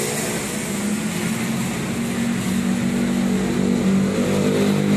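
A motor vehicle's engine running steadily, its pitch rising about four and a half seconds in as it speeds up.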